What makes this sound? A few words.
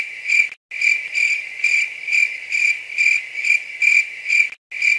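cricket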